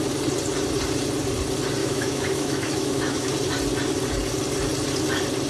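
Tilapia fillets frying in hot grease: a steady sizzle with scattered small pops.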